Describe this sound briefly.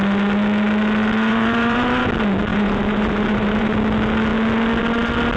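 Honda CBR600 sport bike's inline-four engine heard onboard.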